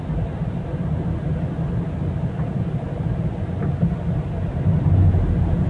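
Car driving on a city street, heard from inside the cabin: a steady low rumble of engine and tyre noise, swelling louder about four and a half seconds in.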